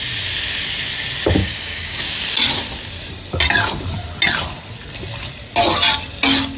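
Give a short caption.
Metal spatula scraping and clacking against a steel wok as tofu and potato cubes fry.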